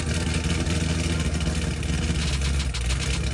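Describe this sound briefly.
2015 Chevrolet Camaro Z28's 7.0-litre V8 engine revving hard under acceleration.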